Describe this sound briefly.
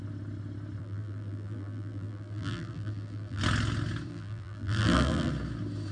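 Car engine running on freshly fitted long-tube headers.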